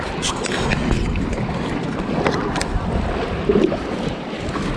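Wind buffeting the microphone over the wash of water, with a scattering of sharp clicks and knocks of handling, the loudest about a second in and near four seconds.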